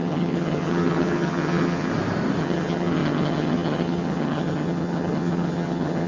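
Steady noise of city street traffic, with no break in it.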